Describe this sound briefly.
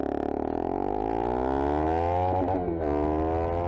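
Motorcycle engine pulling away and accelerating through the gears.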